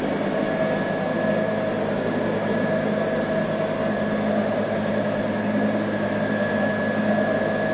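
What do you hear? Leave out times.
Steady hum of bakery machinery with a few held whining tones.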